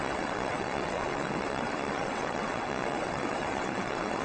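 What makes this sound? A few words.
river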